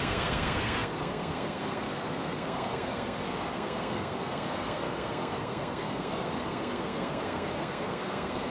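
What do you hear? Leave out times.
Rushing water of a mountain waterfall, a loud, steady noise of falling water.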